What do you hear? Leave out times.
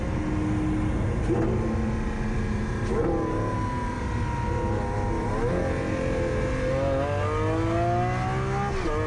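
Lamborghini Aventador SV's naturally aspirated V12 breathing through a catless Fi Exhaust system, heard from inside the cabin on the move. The engine note rises and falls through several pulls.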